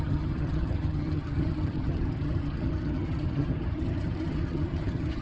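Wind rushing over the microphone of a camera riding on a bicycle along a wet road, with tyre hiss and a steady hum underneath.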